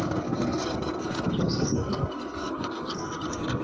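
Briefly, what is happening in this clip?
Low, uneven rumble of a vehicle moving slowly on the road.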